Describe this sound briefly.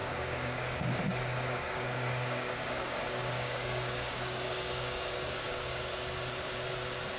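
Flsun i3 3D printer's cooling fans running with a steady hum and a few faint clicks, the print just finished.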